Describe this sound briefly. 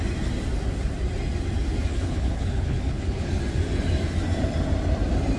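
Freight train of autorack cars rolling steadily past, a continuous rumble of steel wheels on the rails.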